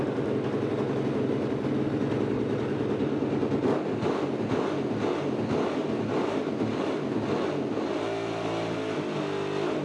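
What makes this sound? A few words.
ATV engine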